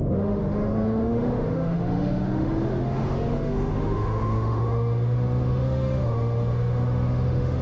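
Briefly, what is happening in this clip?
Heavily cammed Roush Mustang V8 at wide-open throttle, heard from inside the cabin, its pitch climbing steadily as the car pulls through the gears.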